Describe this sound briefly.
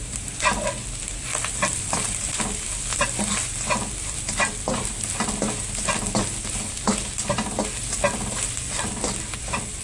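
Plastic spatula stir-frying chopped dried shrimp in a nonstick wok: irregular scrapes and taps against the pan over a faint steady sizzle.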